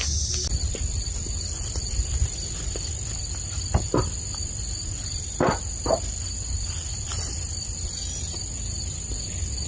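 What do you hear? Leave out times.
Insects chirring steadily in the background, a constant high-pitched drone, with a few scattered sharp clicks or knocks.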